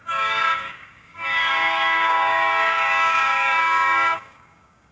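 Diesel locomotive air horn, played back through a TV speaker: a short blast, then a long blast of about three seconds, closing out the long-long-short-long grade-crossing signal.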